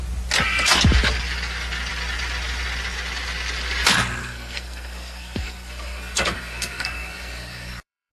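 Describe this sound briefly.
Jukebox mechanism selecting and playing a 45 rpm record: a steady motor hum under several bursts of mechanical clicks and clunks.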